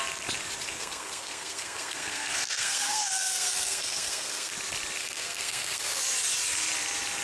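Bicycle rolling along a snow-dusted paved path: steady riding noise with a hissing swell every three seconds or so.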